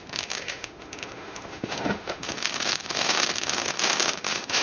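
Thin clear plastic bag crinkling as a camera battery is worked out of it by hand, light at first and busier in the second half.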